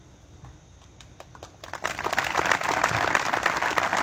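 A small crowd applauding. A few scattered claps come about a second in, then steady applause from about two seconds in.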